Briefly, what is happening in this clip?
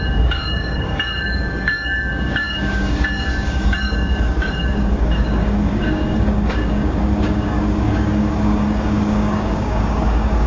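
CSX diesel-electric freight locomotives rumbling past at low speed while street running.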